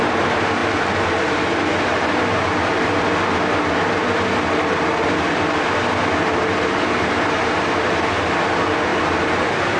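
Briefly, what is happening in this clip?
Mitsubishi GRANDEE rope-traction passenger elevator.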